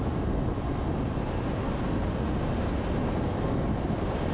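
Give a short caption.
Road noise of a car driving at steady speed: an even rumble of tyres and wind that holds constant, heaviest in the low end, with no distinct events.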